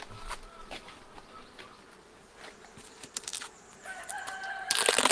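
A rooster crows twice, with scattered light knocks from handling the wooden beehive. Near the end comes loud crackling and scraping as the hive's inner cover is pried up.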